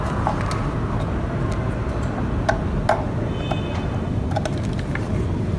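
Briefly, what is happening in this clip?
Cables being handled and a connector pushed into the socket of a UV LED spot-light controller box.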